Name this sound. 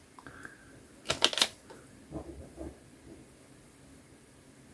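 sprue cutters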